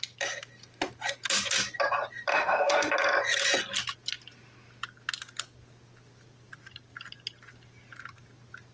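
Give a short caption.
Small plastic parts of a toy train clicking, tapping and rattling as they are handled and pried apart by hand.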